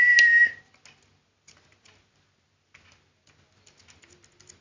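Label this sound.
cockatiel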